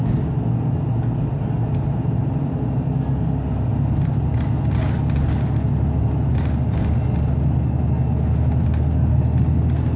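Inside a New Flyer XDE60 diesel-electric hybrid articulated bus while it drives at speed: a steady low drone from the drivetrain with road and tyre noise. Brief rattles and clinks from the bus's fittings come in a few times around the middle.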